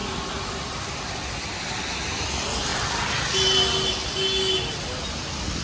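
Steady road traffic noise, with two short high tones a little past the middle.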